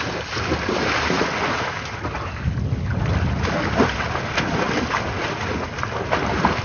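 A horse wading through belly-deep water, its legs splashing and churning the water in an uneven run of splashes, with wind on the microphone.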